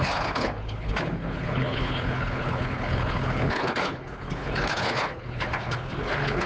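Heavy vehicle engine running steadily, with scattered knocks and clatter.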